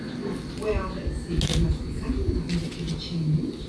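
A boy eating pizza and humming "mm" several times in short low hums, with a sharp click about one and a half seconds in.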